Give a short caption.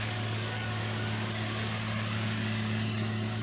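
Fabtek FT-133 tracked harvester's diesel engine running steadily under load.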